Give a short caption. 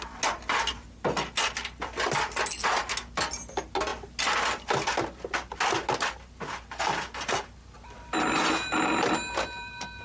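A run of irregular knocks and clatters, as of objects being handled and set down.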